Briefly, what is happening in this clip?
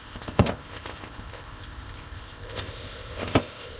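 Metal meat hooks clinking and knocking against rebar bars laid across the mouth of a tandoor as marinated lamb pieces are hung.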